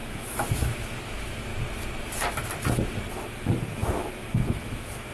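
A paper notebook being handled and its pages turned: scattered soft paper rustles and small knocks, with two sharper taps about two and two and a half seconds in.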